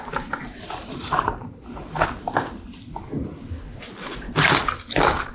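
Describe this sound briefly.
Paper boxes of washi tape rolls being handled and set down on a cloth-covered surface.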